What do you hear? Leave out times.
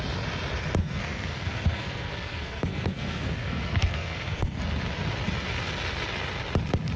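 Aerial firework shells bursting at a distance.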